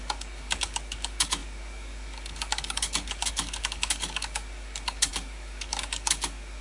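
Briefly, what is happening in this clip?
Steady touch typing at about 50 words per minute on a CM Storm QuickFire XT mechanical keyboard with Cherry MX Brown switches, thick PBT keycaps and soft O-rings: a fast run of keystroke clicks, with brief pauses now and then.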